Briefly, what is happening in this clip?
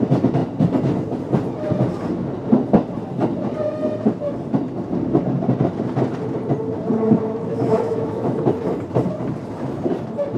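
Kintetsu 8600 series resistance-controlled electric train running, with the steady rumble of wheels on rail and repeated clicks over rail joints.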